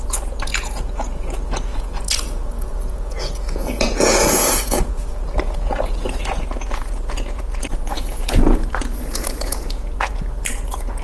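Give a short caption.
Close-miked chewing of tteokbokki, the chewy Korean rice cakes in spicy sauce: a run of small wet mouth clicks and smacks, with a few louder noisy swells.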